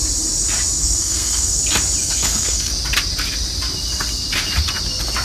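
Steady high-pitched drone of insects, with scattered light knocks and rustles as woven sacks of rice paddy are handled; a sharper knock near the end.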